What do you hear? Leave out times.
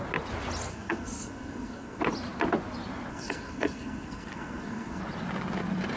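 Hand pressing and patting a sheet of dough down over an upturned pot on a metal tray.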